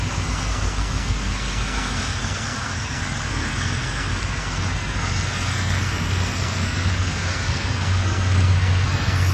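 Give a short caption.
A vehicle passing close by.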